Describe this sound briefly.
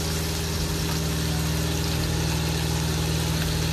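Beef slider patties sizzling in hot oil in a nonstick skillet. A few sharp clicks of a metal spatula against the pan stand out at intervals as the patties are turned.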